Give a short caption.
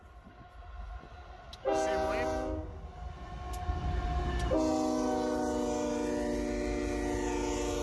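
Multi-note air horn of a BNSF coal train's lead diesel locomotive sounding the grade-crossing signal.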